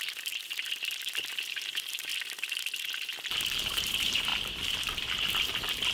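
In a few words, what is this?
frying oil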